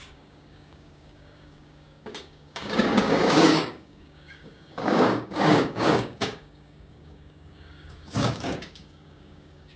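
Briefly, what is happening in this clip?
Pointed hand tool scraping and jabbing at the taped seam of a large cardboard TV carton: irregular scratches and knocks.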